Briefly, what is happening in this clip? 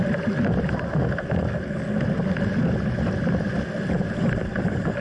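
Water rushing along the hull of an RS Aero sailing dinghy moving fast through waves, with wind on the microphone.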